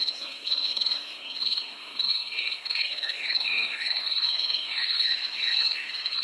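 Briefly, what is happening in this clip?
Dusk ambience: an insect, likely a cricket, chirping in a steady, evenly spaced rhythm, with several songbirds singing short chirps and trills over it.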